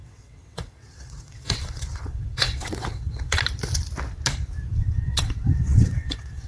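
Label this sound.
knocking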